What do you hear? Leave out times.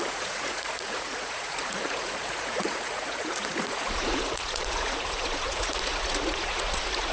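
Steady rush of a flowing stream, with scattered crackles and pops from the campfire under the grill and a few sharp clicks.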